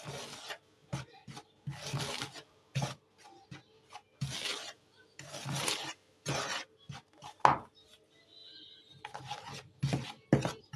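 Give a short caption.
A small metal whisk stirring dry flour mix in a plastic bowl: irregular scraping strokes with short pauses between them.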